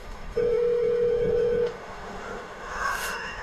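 Telephone call tones from a smartphone dialing, played back through laptop speakers: a steady held tone lasting about a second, starting just under half a second in.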